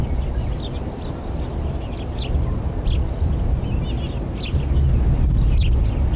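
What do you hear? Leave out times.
Woodland ambience: small birds give scattered short chirps over a steady low rumble.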